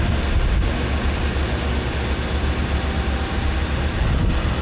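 Steady low rumble of a 2011 Toyota Tundra's 5.7-litre i-Force V8 idling while the truck fails to move when put in drive.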